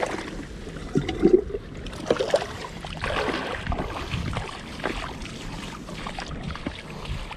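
Water splashing and sloshing, with irregular knocks and rustles of handling.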